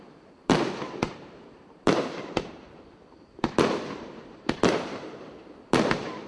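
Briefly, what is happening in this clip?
A 36-shot 2-inch fireworks cake of brocade shells with rings firing in sequence.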